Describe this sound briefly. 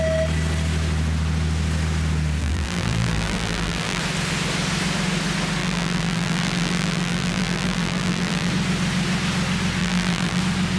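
Sightseeing boat's engine running steadily under way, with water rushing past the hull.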